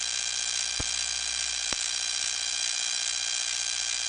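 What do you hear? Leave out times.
Steady electrical hiss and buzz.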